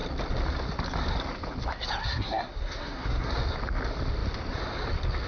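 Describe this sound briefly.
Mountain bike riding on a dirt trail, heard through an on-board action camera: wind buffeting the microphone, tyres rolling over dirt and the bike rattling.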